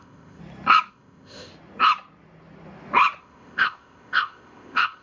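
Puppy barking: about seven short, sharp, high-pitched barks, roughly one a second at first, then coming faster after about three seconds.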